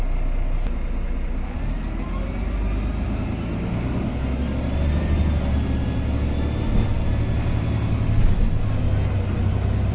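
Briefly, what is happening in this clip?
Karosa B961E articulated city bus heard from inside the passenger cabin while driving: the diesel engine runs steadily under load.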